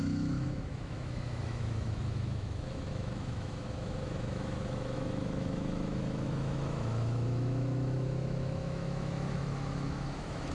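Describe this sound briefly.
Kawasaki Z650's 649 cc parallel-twin engine pulling at low to mid revs, its pitch rising and falling through the bends.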